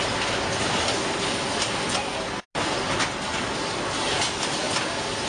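Steady machinery din of a washing powder filling and packing line, with scattered clicks and knocks from the packing machine's mechanism over a faint steady hum. The sound cuts out for a split second just under two and a half seconds in.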